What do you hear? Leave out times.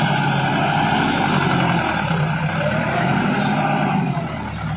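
Massey Ferguson 385 tractor's diesel engine running hard under load as it works its front loader, the revs rising and falling.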